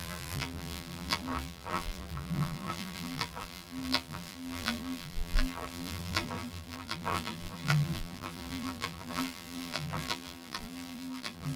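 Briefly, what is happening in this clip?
Raw chicken, shrimp and scrambled egg sizzling in hot oil in a stainless steel wok as they are stir-fried, with frequent clicks and scrapes of the spatula against the pan. The meat and shrimp are being sautéed until half cooked.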